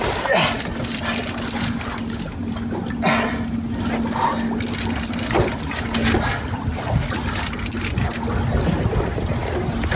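A fishing boat's motor hums steadily under water and wind noise, with a few short sharp noises; the hum fades out about three-quarters of the way through.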